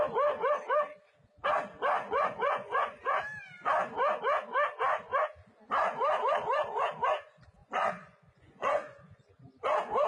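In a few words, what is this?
dog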